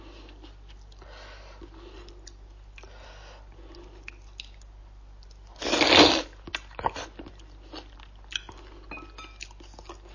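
A person chewing food close to the microphone, with soft wet chewing and mouth clicks and one loud crunchy bite about five and a half seconds in.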